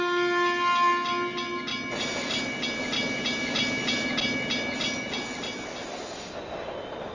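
Train horn sounding one steady note for about two seconds, then the rumble and rhythmic wheel clatter of a passing train. Near the end a short high beep repeats about once a second.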